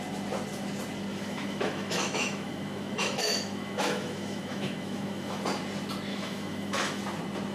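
China cups and saucers being handled, clinking and knocking. There are a few light clinks, a sharper knock about three and a half seconds in, another at four seconds and one more near seven seconds.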